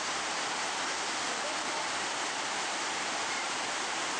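Steady, loud rushing noise that does not change, with faint voices underneath.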